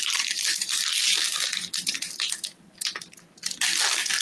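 Foil wrapper of a Prizm trading-card pack crinkling and tearing as it is torn open by hand, in two spells with a short pause about three seconds in.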